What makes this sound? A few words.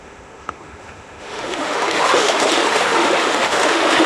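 river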